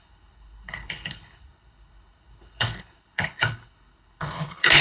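Kitchen utensils clinking and knocking against a dish: about six separate knocks and clinks, the loudest near the end.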